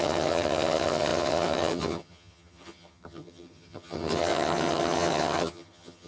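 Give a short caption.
Electric household sewing machine stitching.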